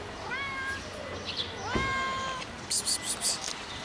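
Fluffy white-and-grey stray cat meowing twice, about half a second in and again about two seconds in, each call gliding up and then holding level. Near the end comes a quick run of about five sharp clicks, the loudest sounds here.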